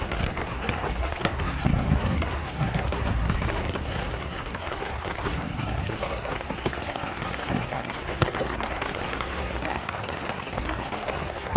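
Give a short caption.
Steady rain falling, a dense even hiss scattered with many small drop ticks.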